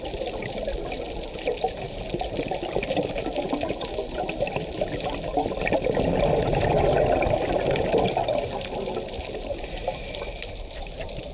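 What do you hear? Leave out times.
Scuba regulator heard underwater through a camera housing.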